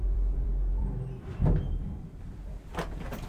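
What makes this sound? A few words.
elevator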